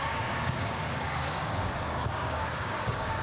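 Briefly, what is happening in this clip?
Basketball being dribbled on a gym floor during a game, with spectators' voices and short high squeaks now and then.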